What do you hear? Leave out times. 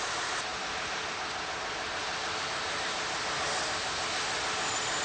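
Heavy diesel engines of fire-department crane trucks running steadily: a loud, even rushing noise with a faint steady hum underneath.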